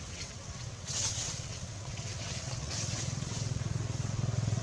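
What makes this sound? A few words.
engine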